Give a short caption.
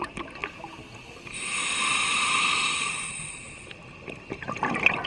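A scuba diver's regulator breathing underwater.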